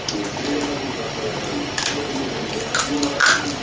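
Husky puppy chewing and crunching a cabbage leaf: a run of separate short bites, the loudest a little after three seconds in.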